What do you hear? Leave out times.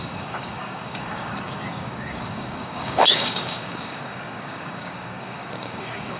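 A three wood striking a golf ball off the tee.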